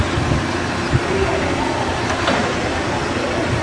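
Grinding-wheel spindle of a Fortuna universal hydraulic cylindrical grinder running, a steady mechanical hum.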